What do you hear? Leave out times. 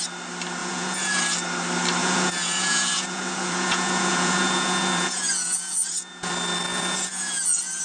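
A power tool working wood.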